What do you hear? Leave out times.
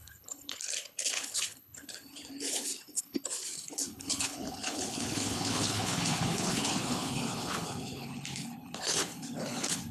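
Cardboard parcel wrapped in clear packing tape being handled and torn open: crinkling, scraping and tearing of the tape and cardboard in short bursts.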